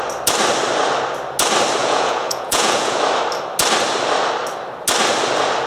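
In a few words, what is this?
pistol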